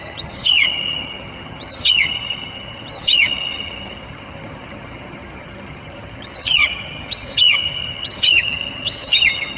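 Bird of prey calling: short, high screeches, each falling in pitch, about one a second. There are four, then after a pause of about three seconds, five or six more.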